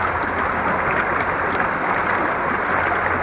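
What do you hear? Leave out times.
Steady rushing of flowing river water.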